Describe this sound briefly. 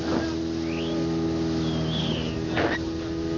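Motorboat engine running with a steady hum, heard on board.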